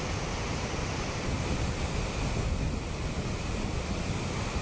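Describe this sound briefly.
Dam overflow spilling as a small waterfall in the monsoon.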